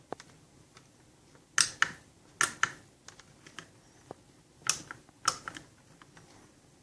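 Irregular clicks and taps from buttons being pressed on a wireless remote control for smart tint film, a few louder ones with a short crackly hiss after them.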